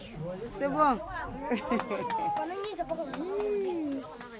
un an aprés le tournage anta une femme entre deux monde retour à dinangourou pour visionner le film
avec anta